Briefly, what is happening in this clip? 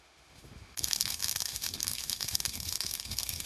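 Outdoor sound of a dry grass and brush fire burning, an irregular crackling and hissing noise with wind on the microphone.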